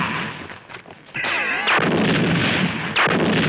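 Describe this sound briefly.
A series of staged explosions: about five sudden blasts, each fading away before the next.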